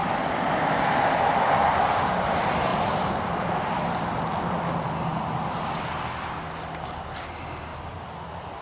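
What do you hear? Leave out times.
Summer outdoor ambience of insects chirping and buzzing.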